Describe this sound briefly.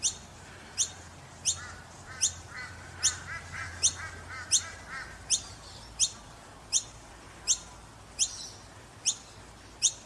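Noisy miner fledglings calling.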